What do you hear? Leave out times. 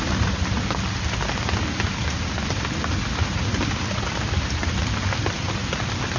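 Steady rain falling on the woods, with scattered individual drops hitting close by as sharp ticks.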